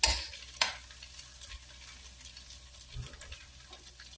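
Rice vermicelli stir-frying in a wok, tossed with tongs and a spatula: a few utensil clicks in the first second, then faint sizzling and stirring. The sound cuts off abruptly near the end.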